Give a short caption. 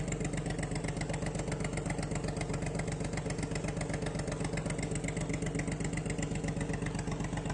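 Boat engine idling steadily, a fast even chug that does not change.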